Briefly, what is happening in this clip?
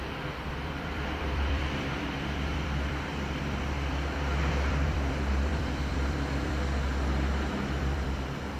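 Electric multiple unit passenger train approaching a station platform.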